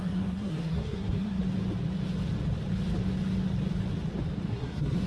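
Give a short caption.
Steady car-cabin noise while driving in the rain: a low engine and road drone with an even hiss of rain and wet tyres.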